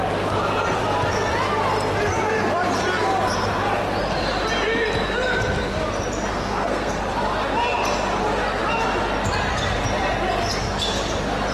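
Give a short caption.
A basketball being dribbled on a hardwood court under the steady murmur of an arena crowd, with faint voices calling out.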